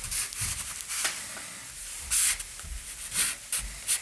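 Compressed charcoal stick scratching across newsprint in a series of short strokes, the longest and loudest a little past halfway, with soft low bumps of the hand on the paper.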